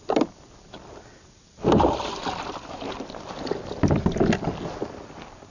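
Water splashing and sloshing against a Hobie Outback fishing kayak, with a sharp loud knock just before two seconds in and smaller knocks and splashes after it.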